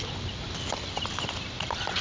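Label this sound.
charcoal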